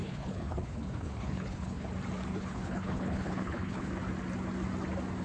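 Water rushing and splashing along the hull of a Buccaneer 18 sailboat moving briskly downwind, with a steady low hum running under it.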